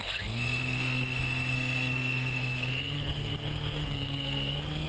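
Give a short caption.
Quadcopter's electric motors and propellers buzzing, heard from a camera on the frame; the pitch keeps rising and falling with the throttle.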